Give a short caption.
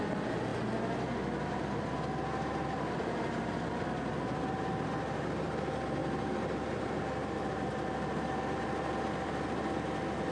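Engine of an army duck (WWII DUKW amphibious truck) running steadily as it cruises on water: a constant drone with a few steady tones.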